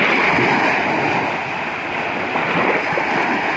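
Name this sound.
waves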